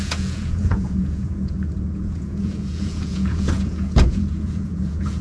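Steady low hum of a boat's bow-mounted electric trolling motor running, with a few light knocks on the deck and one sharp thump about four seconds in.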